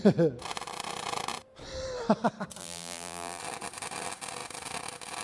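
Electric welding arc crackling as steel pedal mounts are tack-welded: a short burst about half a second in, then after a brief pause a steady run of crackle from about three seconds on.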